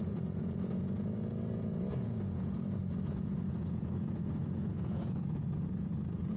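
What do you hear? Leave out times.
Motorcycle engines running at road speed with wind rushing past. The engine note holds steady.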